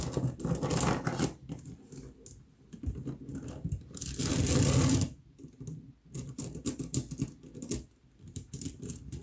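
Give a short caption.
Plastic K'NEX pieces clicking and rattling as a plastic rope is worked by hand through the rods and loops of a Baguenaudier puzzle.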